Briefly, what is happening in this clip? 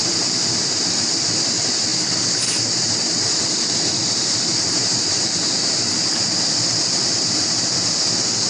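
Steady rushing of a shallow stream flowing over rocks, an even hiss with a bright high edge.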